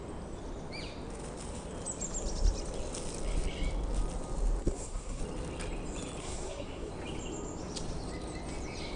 London, UK - Filter bed birds
Morning dog walk through the filter beds capturing the birdsong